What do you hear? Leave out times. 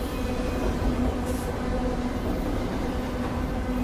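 Freight train of autorack cars rolling past: a steady rumble of steel wheels on rail, with a steady droning tone over it and scattered sharp metallic screeches and clanks.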